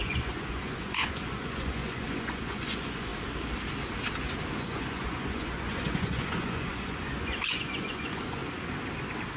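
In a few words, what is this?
chirping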